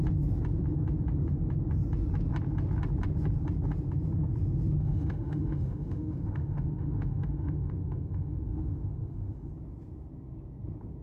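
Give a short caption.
Car driving on city roads, heard from inside the cabin.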